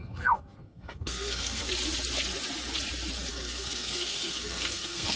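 A brief falling chirp about half a second in, then a kitchen faucet running in a steady hiss that cuts off abruptly near the end.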